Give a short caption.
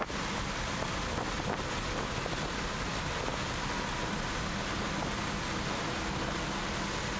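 Car driven at track speed, heard from inside the cabin: a steady rush of wind and road noise over a low engine drone.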